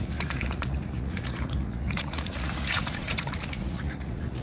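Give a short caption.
Mute swan dabbling at the water surface with its bill, scooping up floating grain: a run of irregular wet clicks and slurps, over a steady low rumble.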